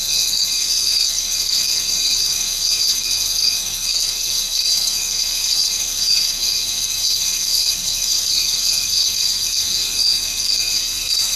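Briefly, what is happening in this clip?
Insects chirping in a steady, high-pitched, rapidly pulsing trill.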